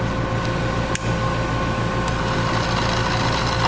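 A single sharp click of a hardware-store toggle switch about a second in, over a steady room hum. From a little past two seconds a faint high whir sets in: the toy car's small electric motor turning its wheels on power from the glucose fuel cells.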